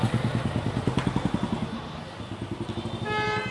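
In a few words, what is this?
traffic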